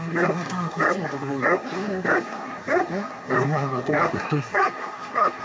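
German Shepherd barking steadily and rhythmically, about one and a half barks a second, while guarding a helper standing in front of it in protection work.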